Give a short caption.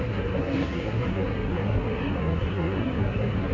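Steady jet airliner cabin noise in flight, engine and airflow heard from inside the cabin at a window seat.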